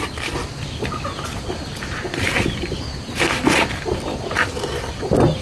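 Chickens clucking in short, scattered calls, several coming louder in the second half.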